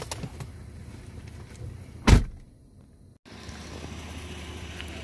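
Small clicks and rustling as a person climbs out of a car, then a car door slamming shut once, a little over two seconds in, the loudest sound. After a sudden cut, a steady low rumble.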